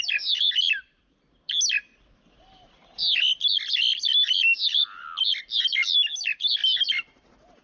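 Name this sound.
myna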